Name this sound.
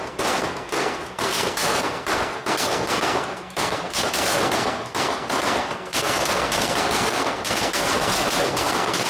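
gunfire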